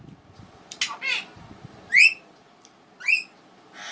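Short, high-pitched calls from a small animal, each rising in pitch, four of them about a second apart, over faint sounds of fingers working rice on a plate.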